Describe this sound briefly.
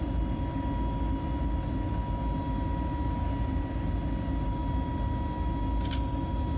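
Airbus A320neo jet engines and airflow heard inside the cabin during the climb after takeoff.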